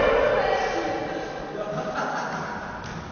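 Echoing room sound of a large sports hall: indistinct players' voices fading away, with a few faint thuds of a volleyball.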